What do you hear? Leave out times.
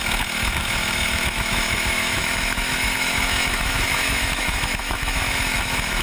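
Youth racing kart's small engine running hard at high revs, heard close from on board the kart.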